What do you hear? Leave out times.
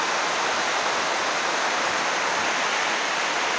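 Heavy rain drumming on 80-micron UV greenhouse plastic sheeting: a dense, steady rush of drops that keeps on without let-up.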